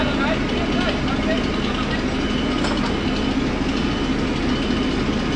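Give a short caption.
A heavy fire-service truck's engine running steadily, with a high warning beep repeating at an even pace throughout.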